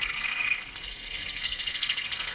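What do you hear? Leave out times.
Scroll saw running.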